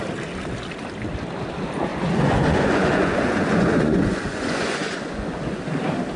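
Sea waves surging and splashing against a rocky shore, swelling to a loud wash about three and a half seconds in and then easing, with wind buffeting the microphone.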